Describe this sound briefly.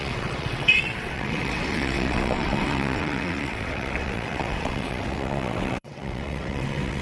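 Road traffic: vehicle engines passing with a steady hum.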